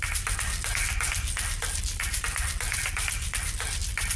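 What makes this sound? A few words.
soundtrack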